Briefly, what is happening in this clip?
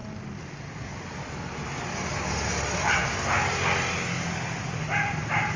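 A car driving past on the street.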